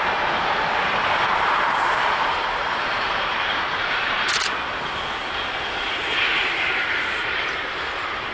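Steam train double-headed by Hv3 and Tv1 steam locomotives pulling away, a steady rushing sound of exhaust and running gear that slowly fades as the train recedes. A single sharp click comes about halfway through.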